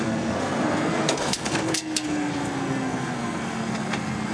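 Truck engine running at low speed, its tone sagging slowly under load as a 2x4 on the bumper pushes over aluminum pool fence poles. A cluster of sharp cracks and snaps comes about one and a half seconds in, with a few more near the end, as poles give way at the point where they leave the ground.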